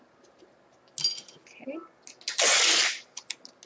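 Masking tape and plastic wrap being handled on a canvas frame: a few small clicks and rustles, then a short, loud tearing noise of just over half a second about two and a half seconds in, followed by several light clicks.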